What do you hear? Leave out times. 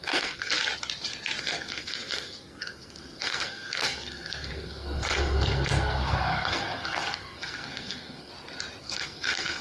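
Plastic 3x3 Rubik's cube being scrambled by hand.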